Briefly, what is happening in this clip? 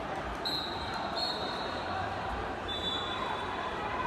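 Crowd chatter and shouted voices echoing through a large sports hall.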